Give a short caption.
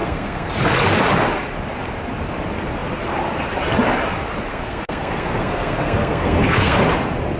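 Ocean surf on a beach: waves breaking and washing up the shore over a steady rush of water.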